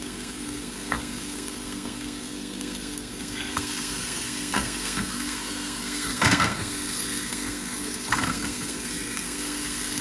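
Thin meat cutlets sizzling in a nonstick frying pan. About six seconds in there is a loud scrape and clatter as a plastic spatula turns them, with a few lighter knocks of the spatula against the pan before and after.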